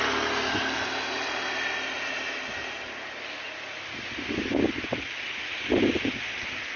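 Outdoor background noise: a steady rushing sound that fades over the first few seconds, then four short muffled bumps in the second half.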